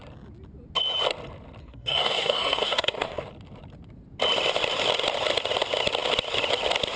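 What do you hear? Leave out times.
RC car's motor and tyres heard from a camera mounted on the car as it drives over wood chips.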